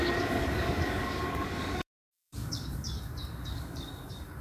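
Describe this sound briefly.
Small birds chirping and trilling over wind rumbling on the microphone.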